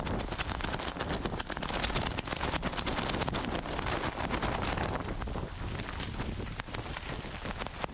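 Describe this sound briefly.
Strong typhoon wind buffeting the microphone.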